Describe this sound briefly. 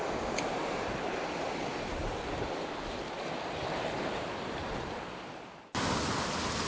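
Sea surf washing and breaking over shore rocks, with wind buffeting the microphone.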